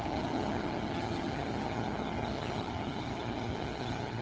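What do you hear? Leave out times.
Engine of a bus on the road.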